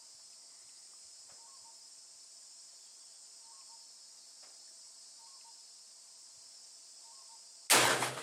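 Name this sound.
shotgun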